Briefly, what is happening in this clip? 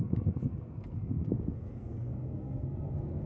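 Car driving slowly, heard from inside the cabin.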